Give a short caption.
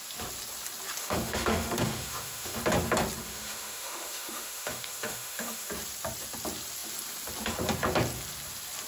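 Minced onion and garlic sizzling in melted butter in a pan while a wooden spatula stirs and scrapes against the pan.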